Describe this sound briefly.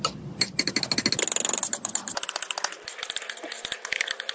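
Metal palette knife mixing and spreading thick paint on paper: a dense run of quick sticky clicks and taps as the blade presses and lifts through the wet paint.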